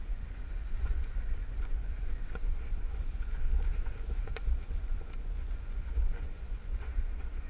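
Low, uneven rumble on a body-worn camera's microphone during a rappel, with a few faint clicks and scuffs of the rope, carabiner and shoes against the sandstone; the sharpest click comes about four seconds in.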